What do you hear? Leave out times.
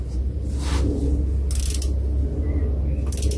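Ratchet wrench with an extension tightening a cylinder-head bolt on a VW Polo 1.2 engine: a handful of short, sharp ratchet clicks.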